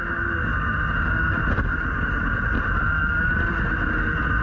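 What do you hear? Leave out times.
Rotax Max 125cc single-cylinder two-stroke kart engine running at racing revs.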